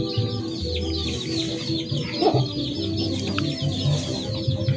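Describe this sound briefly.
Green junglefowl clucking with low, scattered clucks, over a constant fast high chirping in the background.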